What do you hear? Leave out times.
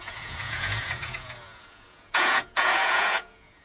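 An old car's starter cranking without the engine catching: one long crank with a low rumble that fades out.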